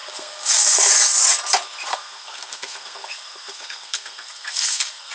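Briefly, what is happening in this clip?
Curtains being drawn and handled at a window.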